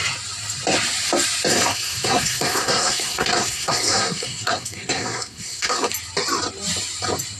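Metal spoon stirring and scraping a pan of potato and pea curry as it fries, with a steady sizzle and irregular sharp clinks of the spoon against the pan.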